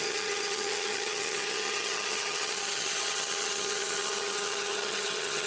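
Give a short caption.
Wood router with a carbide bit spinning at speed and carving a wooden hammer handle as it turns on the lathe: a steady high motor whine over a rushing hiss.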